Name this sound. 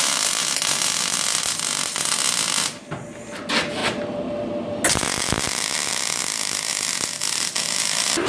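welder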